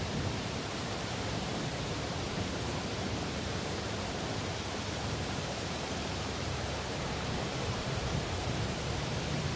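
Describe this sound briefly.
Heavy thunderstorm rain falling steadily, a dense, even hiss.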